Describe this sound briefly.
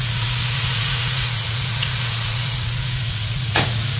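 Thin-sliced beef sizzling in a hot nonstick frying pan as it is stirred and broken apart with a silicone spatula, over a steady low hum.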